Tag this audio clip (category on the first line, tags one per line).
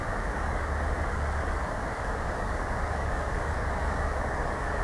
Soundscapes > Nature
natural-soundscape
meadow
field-recording
raspberry-pi
alice-holt-forest
phenological-recording
nature
soundscape